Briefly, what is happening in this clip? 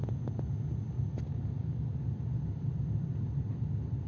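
Steady low rumble of a passenger train heard from inside the carriage.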